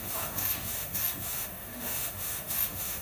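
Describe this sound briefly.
UV flatbed printer running a print job.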